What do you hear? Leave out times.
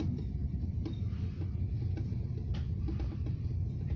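Inside a moving suburban electric train: the steady low rumble of the train running on the track, broken by irregular sharp clicks.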